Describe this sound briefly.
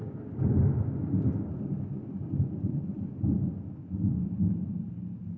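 Thunder.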